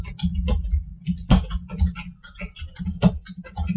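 Typing on a computer keyboard: an irregular run of key clicks as a password and a terminal command are typed, over a low steady hum.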